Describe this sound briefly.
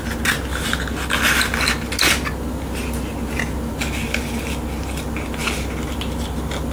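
A small paper box being handled and slid open.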